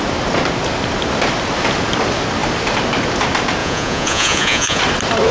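Scattered light clicks and taps, with two sharp clicks close together about four and a half seconds in, as someone steps in through a door holding the camera.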